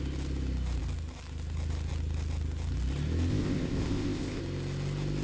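2007 Chevrolet Cobalt SS four-cylinder with a ZZP catted downpipe and GMPP cat-back exhaust, running at idle as heard from behind the tailpipe. The engine note wavers slightly up and down, with a brief dip about one and a half seconds in.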